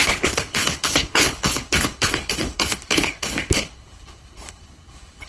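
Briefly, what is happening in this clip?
A Star Trek: The Next Generation tarot deck being shuffled by hand.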